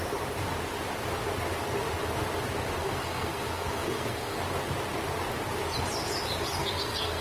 草湳橋, 埔里鎮桃米里 - stream
stream
Zoom H2n MS+ XY